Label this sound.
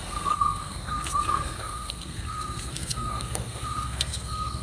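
bird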